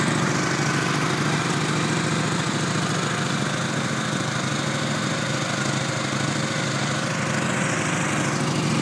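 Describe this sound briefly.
Small petrol engine of a converted Great Dane mower running steadily, its pitch holding even throughout.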